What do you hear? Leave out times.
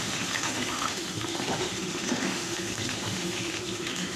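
Raw potato chunks going into hot oil in a kadai.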